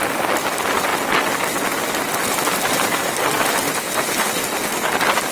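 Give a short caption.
Bicycle tyres rolling over a loose gravel road, a dense steady crackle of stones with occasional louder pops.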